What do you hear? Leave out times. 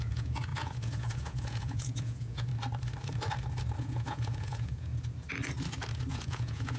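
Cardboard crinkling and scraping while a cardboard cover is pressed onto an electric insect killer's metal case and screwed down with a hand screwdriver: scattered light clicks and rustles.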